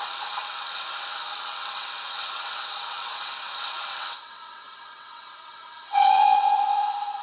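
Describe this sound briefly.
Oxford Rail Dean Goods OO-gauge model locomotive's LokSound sound decoder playing through a small replacement bass speaker.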